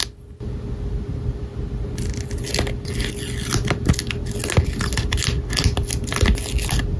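A paper sticker sheet is peeled away from its backing, a run of sharp crackles and papery rustles lasting several seconds. Just before it, a foil blind bag crinkles briefly.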